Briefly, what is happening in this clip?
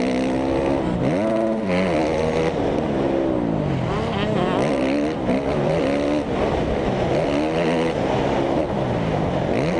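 Dirt bike engine revving hard and backing off again and again while riding a motocross track.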